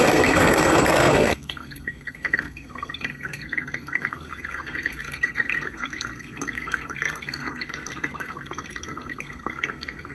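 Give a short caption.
A few light clicks and knocks.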